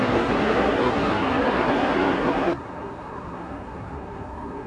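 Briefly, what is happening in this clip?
Airbus A380 jet engines making a loud, steady rushing roar as the airliner rolls out on the runway after touchdown.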